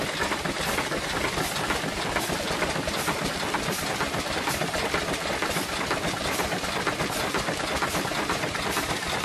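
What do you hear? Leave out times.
Restored wooden winnower running.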